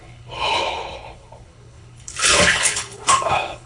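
A man breathing out a lungful of smoke: a faint breath about half a second in, then two loud, breathy rushes of exhaled air in the second half, the second starting abruptly.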